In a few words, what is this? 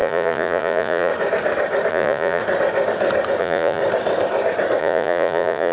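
model train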